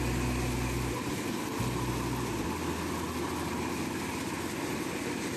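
Engine-driven corn thresher running steadily, a continuous mechanical hum and rattle.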